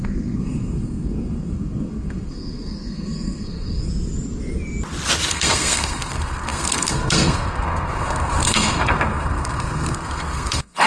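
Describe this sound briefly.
Firewood being worked by hand: rasping sawing or scraping strokes on wood, heard in several short cut-together stretches.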